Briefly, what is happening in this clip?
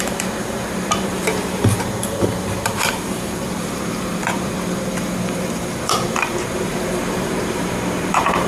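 Scattered light clicks and taps of plastic and metal as an LED bulb's housing and its LED board are handled and fitted back together, over a faint steady hum.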